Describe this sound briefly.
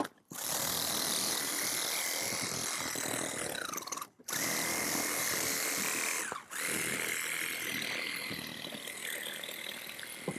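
Battery-powered Holmatro hydraulic rescue tool running, a loud hiss with a steady high whine from its motor and pump, as the fender is cut and spread off.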